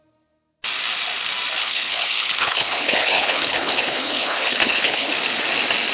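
A battery-powered toy train's small electric motor and gears running on plastic track, heard close up from a camera riding on the layout. It starts abruptly about a second in as a loud, steady whirring rattle, with a few clicks a couple of seconds later.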